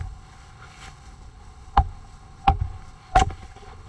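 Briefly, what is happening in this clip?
Hatchet chopping into a dead log: about six sharp strikes at uneven intervals.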